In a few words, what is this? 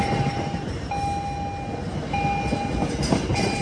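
train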